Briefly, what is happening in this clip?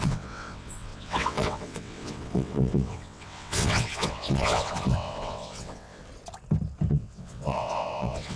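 Water splashing and sloshing in a boat's livewell as a crappie is put in by hand, with irregular splashes and knocks.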